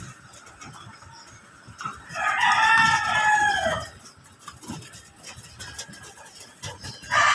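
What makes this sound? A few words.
rooster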